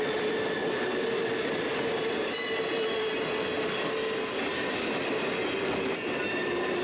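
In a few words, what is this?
steam train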